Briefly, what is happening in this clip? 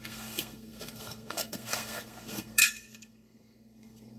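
Pliers snipping and clinking against the metal inflator canister of a deployed car side airbag as it is taken apart: many sharp clicks and clinks at irregular intervals.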